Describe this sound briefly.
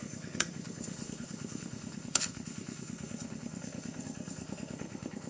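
A small engine running steadily with a fast, even pulse.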